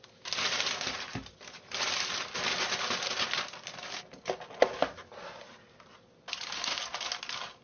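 Thin plastic carrier bag rustling and crinkling in several bursts as a cardboard takeout box is pulled out of it, with a few sharp clicks about halfway through, then aluminium foil lining crinkling as the box is opened.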